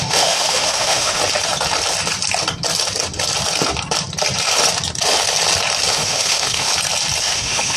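Aluminium foil being crumpled and folded tightly by hand, a continuous crinkling and crackling.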